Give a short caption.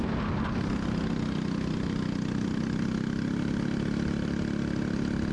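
Briggs & Stratton LO206 single-cylinder four-stroke flathead kart engine running under race load, heard close from on board.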